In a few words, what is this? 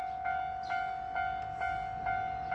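railroad crossing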